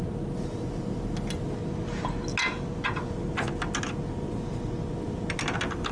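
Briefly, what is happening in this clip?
Scattered metal clicks and knocks as a part is lightly clamped in a metal lathe's chuck.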